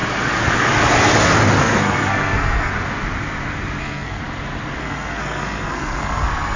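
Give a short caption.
Road traffic noise: a vehicle passes.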